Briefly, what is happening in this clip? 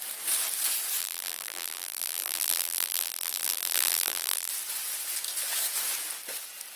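Bubble wrap crinkling and rustling as it is pulled and torn away by hand. It makes a continuous crackle with a few sharper clicks.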